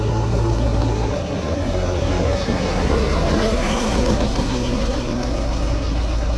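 JCB backhoe loader's diesel engine running loudly at close range as the machine moves past. A steady low hum changes to a rougher engine sound about a second in, with a slight rise in pitch a couple of seconds later.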